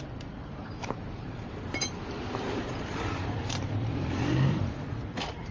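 Small cutter blade slicing and scraping through the excess glass-fibre mat around a half-gelled fiberglass laminate, trimming it along the mould edge, with a few sharp clicks. A low rumble runs underneath and swells about halfway through.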